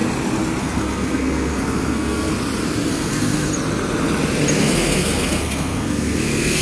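Road traffic with buses passing close: engines running with tyre noise. A broad hiss swells near the end as another vehicle goes by.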